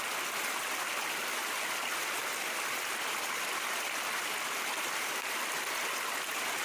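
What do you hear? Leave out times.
Small mountain stream spilling over a little waterfall among stones: a steady, even splashing rush of water, bright and hissy with little low rumble.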